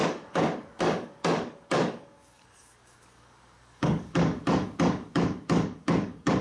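Claw hammer tapping the end of a wooden seat riser, driving it along to butt up against the boat's frame. Two runs of quick, even taps, about three a second, with a pause of about two seconds between them.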